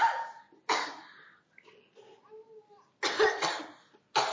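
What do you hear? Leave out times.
A woman coughing hard, about five coughs.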